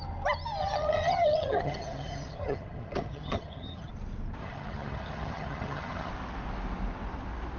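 German Shepherd whining in high, wavering whines for the first two seconds or so, then two sharp clicks about three seconds in, followed by a steady rushing noise.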